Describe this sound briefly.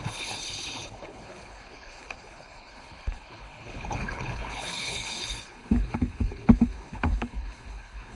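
Scuba diver breathing through a regulator underwater.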